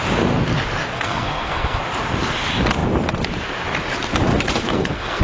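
Hockey game sounds: skates scraping over the rink and sharp clacks of sticks and puck, several in quick succession about four and a half seconds in.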